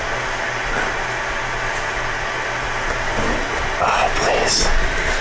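The small cooling fans on a 3D printer's print head run with a steady hum and hiss while the hotend heats up. A few brief rustles and some faint vocal sounds come in over the second half.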